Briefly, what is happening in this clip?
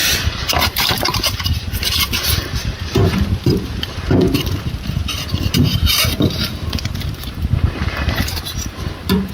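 Small wood stove being stoked: a stick scraping and poking in the firebox, with scattered knocks of wood and metal.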